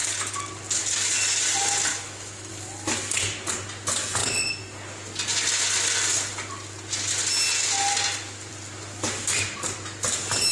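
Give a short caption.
Semi-pneumatic vertical form-fill-seal packaging machine running through its bagging cycle.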